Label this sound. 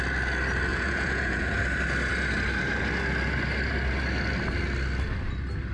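tractor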